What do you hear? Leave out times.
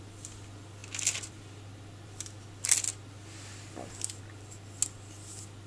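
Stainless steel cookie cutters pressed down through rolled marzipan dough onto baking paper and lifted away.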